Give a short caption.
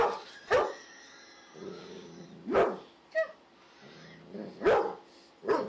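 Dalmatian barking: about six short single barks at uneven intervals, one of them brief and higher. The dog is in a play bow facing a ceramic dog statue, so these are playful barks at what it takes for another dog.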